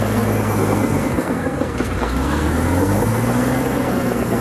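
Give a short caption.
A CAT D7R bulldozer's diesel engine running steadily at working speed.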